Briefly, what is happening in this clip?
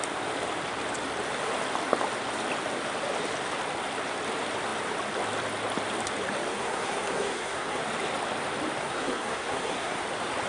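A shallow stream running and rippling over stones in a steady wash.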